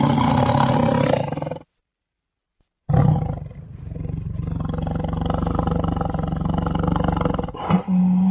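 Tiger vocalising in separate spliced recordings: a loud roar cut off sharply about one and a half seconds in, then after a second of silence a long low rumbling growl. Near the end a click is followed by a steadier, evenly pitched roar.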